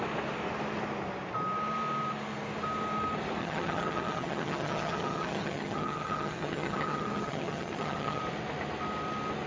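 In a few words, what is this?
bulldozer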